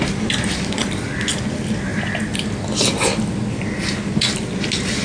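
A person eating rice and lentil dal by hand, with wet chewing and lip-smacking and fingers squishing the soft rice on the plate: irregular small smacks and clicks. A steady low hum runs underneath.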